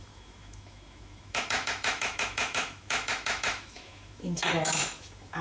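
Small clicks from handling a sesame oil bottle over a glass bowl, most likely its cap being twisted open: a quick, even run of about six clicks a second with a short break, then a brief louder scuffling noise near the end.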